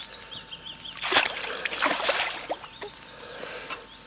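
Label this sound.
fish splashing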